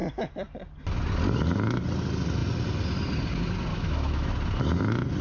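Lorry engine running close to its exhaust pipe, starting abruptly about a second in and revved up and back down twice.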